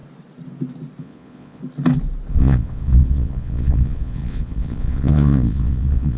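Low rumbling and several sharp knocks through the hull of a Porta-Bote folding boat, picked up by a camera mounted on the boat; the rumble starts about one and a half seconds in.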